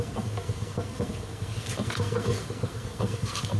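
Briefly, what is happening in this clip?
Electriq tabletop dishwasher boiling water to make steam for its wash cycle: a steady low hum with a fine crackling and popping of water coming to the boil.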